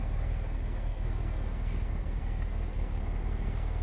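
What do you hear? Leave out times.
Motorcycle engine and wind rumble heard from the rider's position while riding at town speed.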